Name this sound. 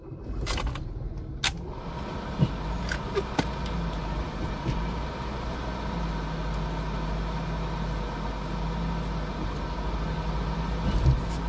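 car engine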